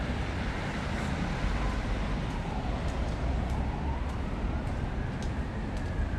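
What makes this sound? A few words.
siren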